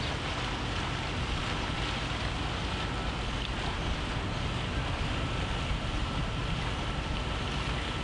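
Steady rushing and splashing of a large fountain's water jets, with a faint thin steady tone running through most of it.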